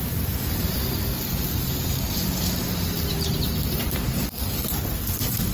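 Green painter's tape being peeled off the spray-painted handle and door edge of a mini fridge: a continuous rustling peel with a few sharp ticks in the second half. The sound breaks off briefly about four and a half seconds in.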